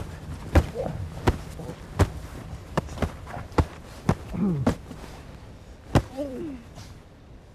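A boy's fists thudding again and again on a padded winter jacket as he hits out, about nine irregular blows that stop about six seconds in. Short falling cries come between the blows.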